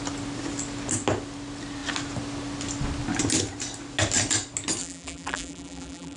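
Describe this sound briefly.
Light metallic clicks and taps of small tools against the parts of a Kodak Retinette II film camera as a front panel is worked loose and lifted off.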